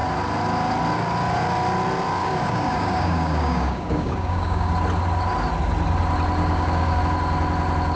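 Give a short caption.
Terex wheel loader's diesel engine working under load, heard from inside the cab as the machine crushes scrap cars, with a steady high whine that drops out briefly a few times.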